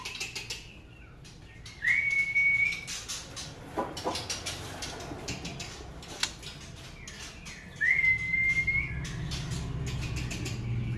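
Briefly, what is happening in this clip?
White-rumped shamas whistling short clear notes and rising slurs, with wings fluttering and sharp clicks as they hop about in a wire cage.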